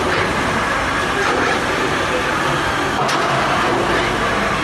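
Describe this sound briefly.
Metal clunks from the control levers of a heavy-duty engine lathe as they are shifted by hand, about eight sharp knocks spread out.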